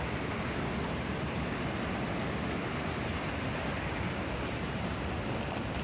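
Rushing water of a snowmelt-fed mountain brook and falls: a steady, even hiss that holds at one level throughout.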